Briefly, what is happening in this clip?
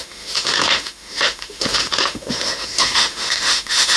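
Mouthguard retail packaging being torn open by hand: repeated crinkling, crackling and ripping as the card and plastic blister are pulled and twisted apart.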